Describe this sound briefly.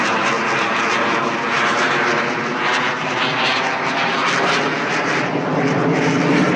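Jet aircraft flying overhead.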